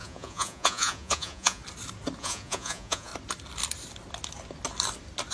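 A person chewing cooked cicada nymphs, the crisp shells crunching in an irregular run of small crackles, several a second.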